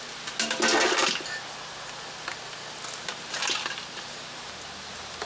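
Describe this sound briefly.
Perforated stainless skimmer clanking and scraping against a stainless stockpot as boiled lamb bones and ribs are scooped out.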